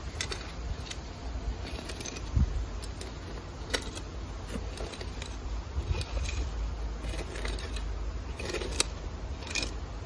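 Small steel shovel scraping and knocking in loose, stony soil, tamping down freshly backfilled earth in irregular strokes, over a low rumble.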